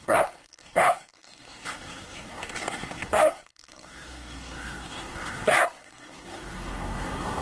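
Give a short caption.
Young Shiba Inu giving sharp single barks at a flower chafer beetle it will not go near.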